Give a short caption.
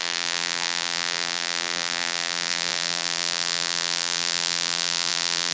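Small waterfall cascading over stepped rock ledges into a shallow stream.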